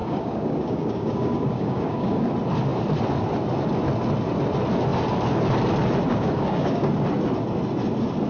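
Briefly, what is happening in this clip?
Ffestiniog Railway gravity-run slate wagons freewheeling downhill on narrow-gauge track, heard from aboard a wagon: a steady rumble and rattle of iron wheels on the rails.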